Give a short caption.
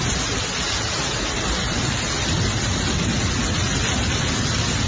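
Heavy tropical downpour: a steady, dense hiss of rain falling on a road and roadside plants.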